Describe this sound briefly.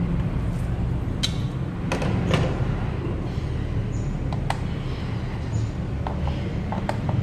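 Scattered light clicks and taps of a socket and ratchet on the engine's coil-pack bolts.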